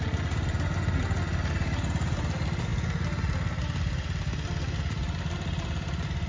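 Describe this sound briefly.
Motorcycle being ridden along, its engine running steadily under a heavy low rumble.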